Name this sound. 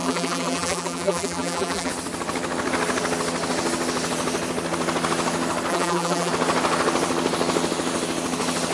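helicopter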